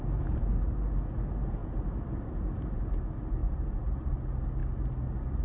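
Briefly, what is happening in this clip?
Car engine and tyre noise heard from inside the cabin while driving, a steady low rumble.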